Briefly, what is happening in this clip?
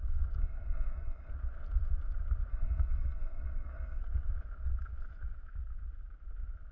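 Mountain bike descending a rocky singletrack, heard from a camera riding on the bike or rider: heavy wind rumble on the microphone, a steady buzz that cuts out briefly a few times, and a few sharp knocks as the bike hits stones.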